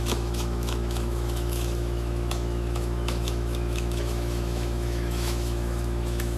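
Stiff wing and body feathers of a turkey rustling and clicking irregularly as the frozen bird is turned and handled, over a steady electrical hum.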